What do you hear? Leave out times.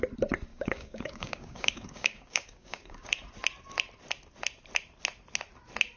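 Close-miked ASMR mouth sounds.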